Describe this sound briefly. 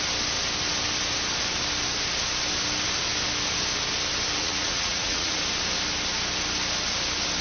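Steady hiss of static-like noise with a faint low hum tone underneath, unchanging throughout.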